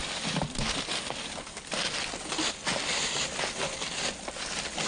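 Footsteps crunching through dry grass and leaves: a continuous rustling crackle, with one sharper crack under a second in.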